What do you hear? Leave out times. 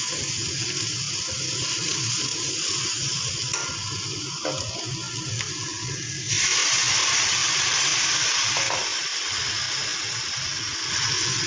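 Cabbage and carrot strips stir-frying in a hot wok: a steady sizzle, with a wooden spatula scraping and clicking against the pan.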